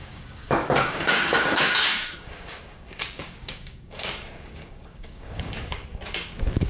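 Metal tool clatter from a ratchet with a triple square socket working a cylinder head bolt loose on a Hyundai/Kia 2.4 GDI engine. A loud burst of clanking and clicking comes about half a second in, scattered clicks follow, and a few low knocks come near the end.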